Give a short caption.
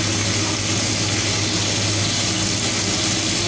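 Minced garlic sizzling faintly in butter at the bottom of a large pot as it browns, a steady soft hiss over a constant low hum.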